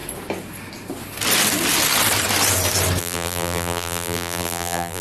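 A plastic takeaway bag rustling and crinkling, starting about a second in and lasting about three and a half seconds.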